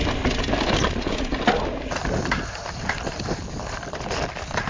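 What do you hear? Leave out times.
Mountain bike riding over leaf-covered dirt singletrack, heard from a handlebar-mounted GoPro: tyres crunching through dry leaves and over rocks and roots, with a constant clicking rattle from the bike and a low rumble.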